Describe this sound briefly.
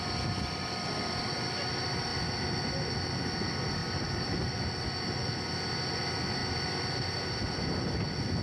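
Steam locomotive D51 200 running on the line.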